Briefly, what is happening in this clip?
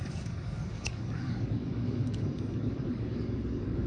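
Car wash air-dryer blowers running, heard as a steady low rumble from inside the car's cabin.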